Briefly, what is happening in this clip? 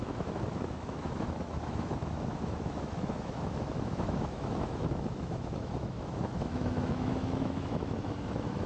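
Steady wind noise buffeting the microphone of a BMW R 1200 GS Adventure motorcycle riding at about 80 km/h, with the bike's flat-twin engine running underneath, its pitch drifting gently up and down with the throttle through the curves.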